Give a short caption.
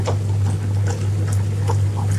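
Tabletop wet grinder running: a steady low motor hum as its stone rollers grind soaked red rice into dosa batter, with scattered light clicks.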